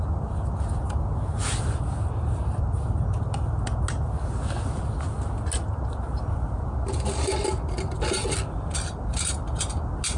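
Fire Maple FMS-X2 camping pot set being handled and set up on its stove: light metal clinks, rubbing and scraping, with a cluster of sharper clicks about seven and a half seconds in.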